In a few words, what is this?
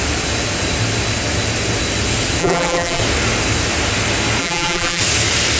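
forging hammer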